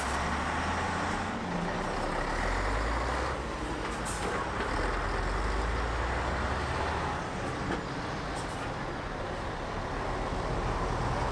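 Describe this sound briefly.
Heavy diesel engines of a vintage city bus and an old Scania semi-truck running and moving off, a steady deep engine drone.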